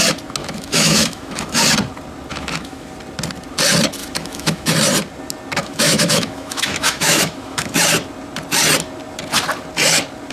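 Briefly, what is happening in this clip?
Stihl 2-in-1 sharpener's round and flat files rasping across a chainsaw chain, sharpening each cutter tooth and lowering its depth gauge in one pass, in repeated push strokes.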